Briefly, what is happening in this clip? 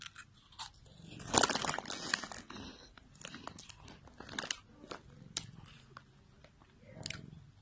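A cat crunching and chewing a crunchy snack.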